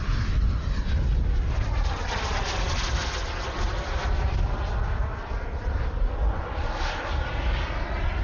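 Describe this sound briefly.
Twin model jet turbines of a radio-controlled A-10 Warthog running in flight.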